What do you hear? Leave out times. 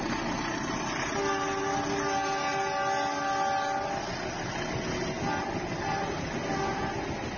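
CC 201 diesel-electric locomotive passing with a passenger train: a steady diesel engine drone.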